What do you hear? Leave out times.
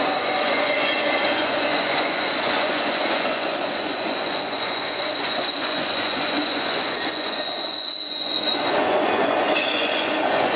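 Freight train of autorack cars rolling past with a steady, high-pitched wheel squeal.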